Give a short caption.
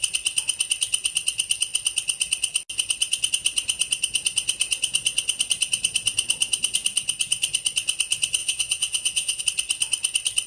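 Katydid (belalang kerek, a long-horned grasshopper of the Tettigoniidae) calling: a continuous shrill, rapidly pulsed trill, broken only by three very brief gaps.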